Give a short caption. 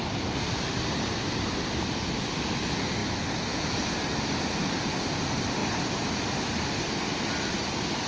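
Heavy surf from a rough sea.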